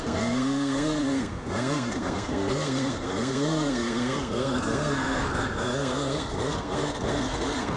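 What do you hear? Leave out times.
Dirt bike engine ridden hard over rough pasture, its pitch rising and falling again and again as the throttle is opened and closed.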